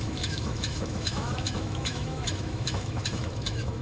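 Busy street-food stall noise: a steady low hum with rapid sharp clicks and clinks over it, about four or five a second, and faint voices in the background.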